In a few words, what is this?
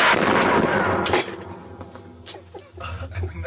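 gunshot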